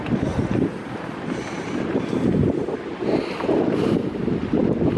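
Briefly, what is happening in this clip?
Wind buffeting a handheld camera's microphone in gusts.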